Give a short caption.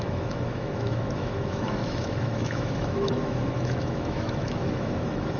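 Wire whisk stirring wet flour-and-semolina batter in a glass bowl.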